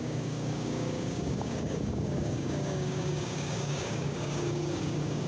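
A motor vehicle engine running steadily nearby, a continuous low hum.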